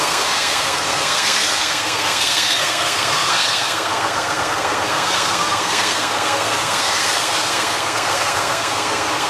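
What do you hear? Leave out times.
County 1124 tractor's diesel engine running steadily under raw outdoor sound.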